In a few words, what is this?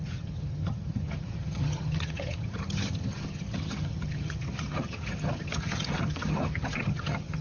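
brush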